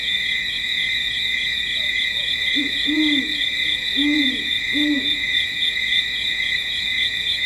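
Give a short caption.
Night ambience: a steady, high, pulsing chirring of insects.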